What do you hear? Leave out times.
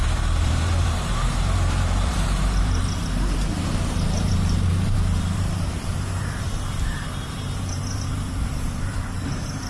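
Outdoor ambience: a steady low rumble, typical of wind on a phone microphone, with birds calling now and then.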